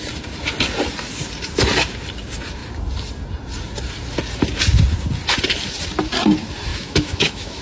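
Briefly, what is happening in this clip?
Handling and tool noise as a farrier works on a Shire horse's rear hoof set on a metal hoof stand: scattered sharp clicks and soft scrapes.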